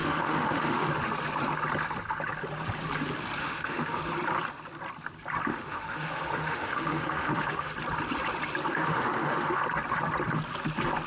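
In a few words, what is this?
water splashing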